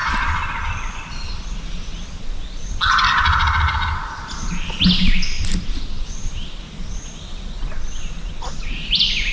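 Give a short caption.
Wild turkey calling back and forth with a gobbler.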